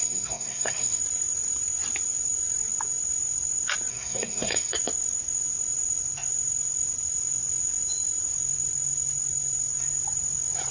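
Steady, high-pitched chorus of summer insects, with a few short clicks about three to five seconds in.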